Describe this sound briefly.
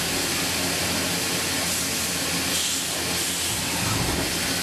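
1995 Fadal 4020HT vertical machining center running a dry-run program with no cutting: a steady mechanical hum and hiss as the table moves under the tool.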